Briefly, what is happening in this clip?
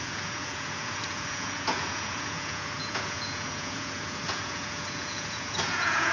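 Rotary bottle rinser on a bottling line running steadily.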